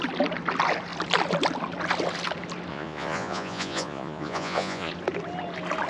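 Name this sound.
kayak paddle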